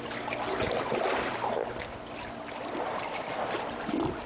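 Swimming-pool water sloshing and lapping in waves under a floating solar cover, set rocking by an earthquake.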